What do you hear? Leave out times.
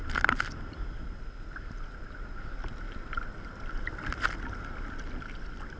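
Ocean water sloshing and lapping against a camera held at the water surface, with a low rumble of moving water and wind on the microphone. Sharp splashes hit it a few times.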